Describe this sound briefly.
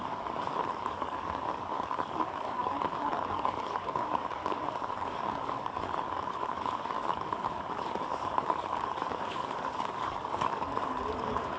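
Steady rain falling on wet ground and puddles, a dense, even hiss of drops.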